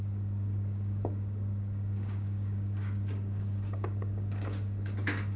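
Steady low electrical mains hum, with a few faint taps and rustles scattered through it, the clearest one about five seconds in.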